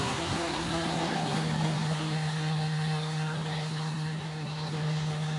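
A boat's engine runs at a steady, unchanging pitch over a rush of water and wind noise. It starts abruptly less than half a second in, after a brief trickle of fountain water.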